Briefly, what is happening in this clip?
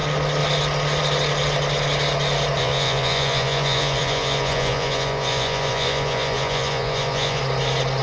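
2005 Suzuki GSX-R750's inline-four engine running at a steady cruise, its drone holding a nearly constant pitch, with a steady rush of wind and road noise over it.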